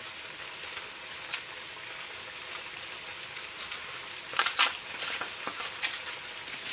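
A pot of stew simmering on the stove with a steady bubbling hiss. About four and a half seconds in there is a short burst of crackling and clattering, with a few single clicks around it.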